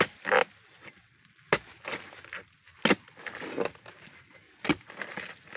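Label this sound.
harvesting blade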